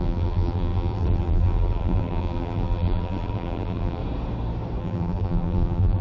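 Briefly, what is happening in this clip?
Car driving in city traffic: steady engine and tyre road noise.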